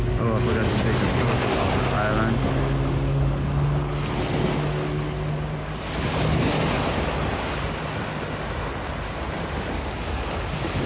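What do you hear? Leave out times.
Surf washing on a sandy beach, with wind buffeting the microphone.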